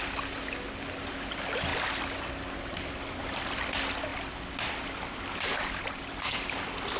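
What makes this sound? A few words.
lake waves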